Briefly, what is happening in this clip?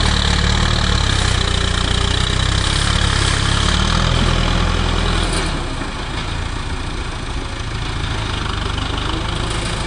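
Farm tractor's diesel engine working a front-mounted dozer blade to push and spread loose dirt.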